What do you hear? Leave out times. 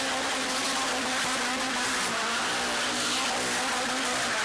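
Ford Focus RS RX rallycross car drifting, its turbocharged four-cylinder revving up and down again and again, with the tyres skidding and squealing on the cobbles.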